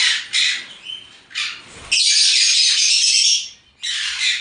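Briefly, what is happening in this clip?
Rosy-faced lovebirds calling in a cage.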